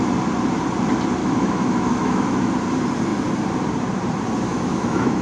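JCB backhoe loader's diesel engine running steadily under load while the backhoe arm swings, with a faint click or two near the end.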